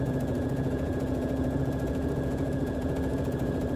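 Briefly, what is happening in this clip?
Electric sewing machine running at a steady speed, stitching through water-soluble film: an even motor hum with a thin high whine, run from the machine's start/stop button rather than a foot pedal.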